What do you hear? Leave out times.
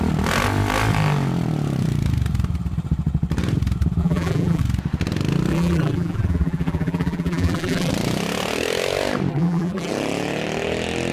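Yamaha SR400's air-cooled single-cylinder engine running at idle with even firing pulses.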